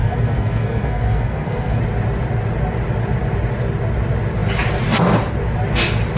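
Steady low background hum, with a single brief knock-like noise about five seconds in.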